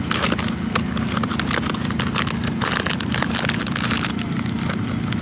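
Irregular crinkling and crackling close to the microphone, many short sharp clicks, over a steady low background hum.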